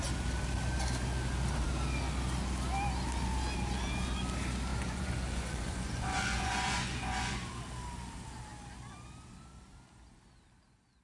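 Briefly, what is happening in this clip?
Emergency vehicle sirens wailing in slow rising and falling sweeps over a low steady rumble.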